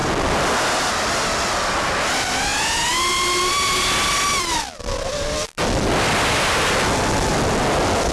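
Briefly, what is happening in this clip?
Racing quadcopter's brushless motors and propellers whining over heavy wind rush on the onboard camera's microphone.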